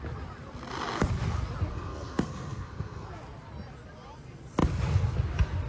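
Aerial fireworks shells bursting: three sharp bangs about one, two and four and a half seconds in, the last the loudest and followed by a rumbling echo.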